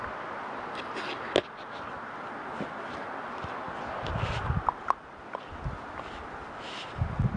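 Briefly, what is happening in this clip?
Strong wind blowing across the microphone.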